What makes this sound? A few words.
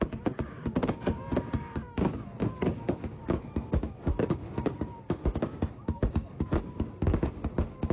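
fireworks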